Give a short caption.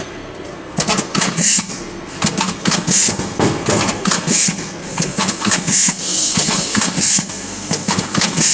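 Automatic O-ring seal assembly machine (Yuanhan YH-DQZP01) running: rapid, irregular mechanical clacking and rattling over a steady hum.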